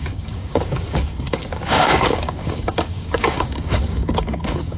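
Plastic clicks, knocks and rustling of a Baby Trend car seat base's LATCH connector and webbing strap being worked onto the car's lower seat anchor, with one louder scraping burst about two seconds in.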